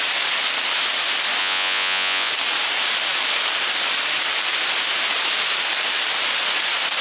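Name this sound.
rain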